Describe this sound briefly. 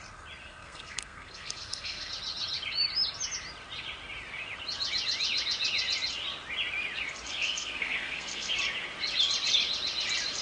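Songbirds chirping and trilling, many overlapping calls.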